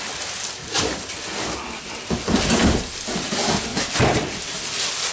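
Plastic wrapping crinkling and a cardboard box rustling and scraping as a plastic-wrapped portable fridge-freezer is lifted out of it, with a few dull knocks about two and a half and four seconds in.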